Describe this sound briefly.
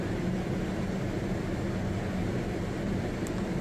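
A steady low mechanical hum, with a few faint clicks.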